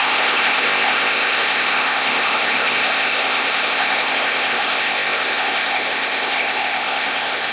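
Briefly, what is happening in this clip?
Bandsaw running and cutting through two taped-together wooden blocks, a steady blade and motor noise over a low hum.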